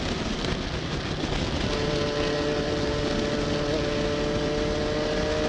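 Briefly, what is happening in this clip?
Racing kart's 125cc two-stroke engine running at high revs with the rush of air past the microphone.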